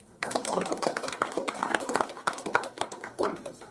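A small audience clapping in a small room. The clapping starts about half a second in and dies away near the end.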